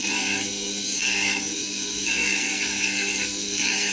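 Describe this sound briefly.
A few sharp knocks.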